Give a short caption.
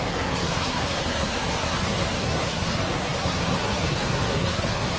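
Steady wind noise rushing over the microphone outdoors, an even hiss and rumble with no distinct events.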